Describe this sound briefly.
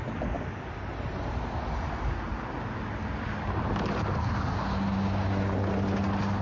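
Road traffic driving past over a railroad crossing: tyre and engine noise from passing cars.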